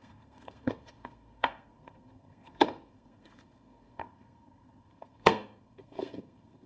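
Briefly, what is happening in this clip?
Plastic storage canisters and silicone food-storage bags handled on a wooden counter: a scattered series of light knocks, taps and clicks as they are picked up and set down.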